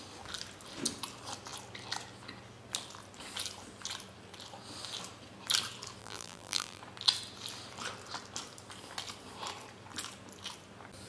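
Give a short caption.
Close-miked mouth sounds of a person biting and chewing paneer momos: a continuous run of short, wet smacks and clicks.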